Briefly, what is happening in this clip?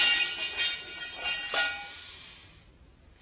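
A sudden, very loud, shrill metallic ringing made of many high tones at once.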